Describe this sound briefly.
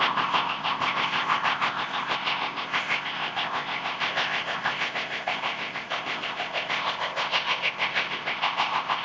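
SNCF 141.R.1244 Mikado 2-8-2 steam locomotive working a train.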